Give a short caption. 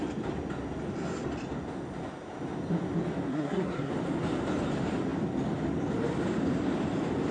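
R68A subway car running at speed through a tunnel, heard from inside the car: a steady rumble of steel wheels on rail with clicking over rail joints.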